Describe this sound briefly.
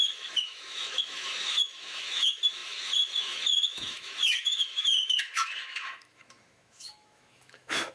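A 60-degree Neway valve seat cutter scraping and squeaking as it is turned on a new hardened valve seat, cutting the first angle of a three-angle valve job.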